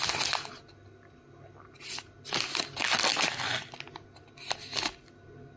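Plastic muesli-bar wrapper crinkling as it is handled by hand, in several short bursts; the longest runs from about two to four seconds in.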